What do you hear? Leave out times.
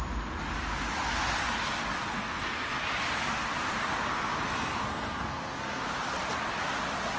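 Road traffic: cars passing one after another, each rising and fading in a swell of tyre and engine noise.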